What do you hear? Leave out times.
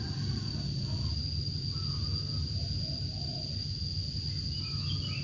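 Outdoor ambience: a steady high-pitched insect trill, with scattered faint bird chirps and a low rumble beneath.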